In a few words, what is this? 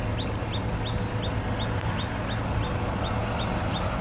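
jet engine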